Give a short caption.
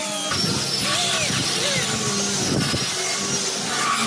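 Electric drill boring into an old blackened wooden beam, running steadily, with a few knocks and high gliding chirps over it.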